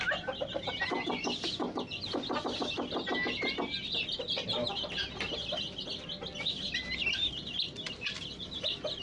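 Hen clucking in a rapid run of short clucks from about a second in for some three seconds, over constant high peeping of young poultry.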